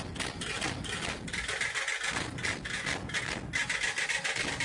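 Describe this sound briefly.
Dhol-tasha ensemble drumming: several large barrel dhols and small tasha drums beaten together in a fast, dense, unbroken rhythm.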